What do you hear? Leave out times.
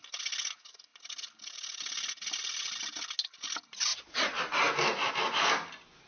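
Hand saw cutting through bamboo flooring in quick back-and-forth rasping strokes, roughly sawing off the waste corner of a dovetail tail board.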